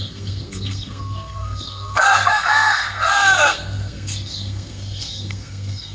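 Rooster crowing once, a call of about a second and a half starting about one and a half seconds in. A low pulsing hum runs underneath, and small birds chirp faintly.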